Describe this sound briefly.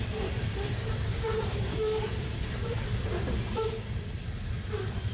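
Freight train of open-top hopper cars rolling past close by: a steady rumble of steel wheels on rail, with frequent short wheel squeals and an occasional clack.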